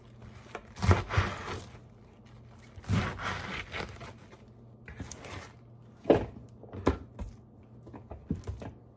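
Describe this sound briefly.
Kitchen knife chopping crisp romaine lettuce on a cutting board.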